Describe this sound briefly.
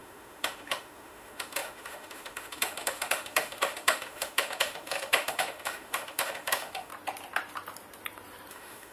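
Screwdriver working the screws out of a rice grinder's plastic base: long runs of rapid clicking.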